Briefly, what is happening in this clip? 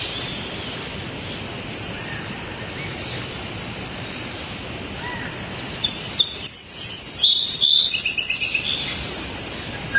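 Birds chirping and singing in short high phrases, with louder clusters of chirps now and then, over a steady even hiss.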